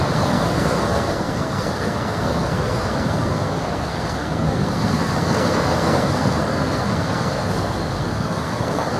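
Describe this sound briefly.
Steady wind buffeting the microphone over the wash of waves on the water, with no clear engine tone or sudden sounds.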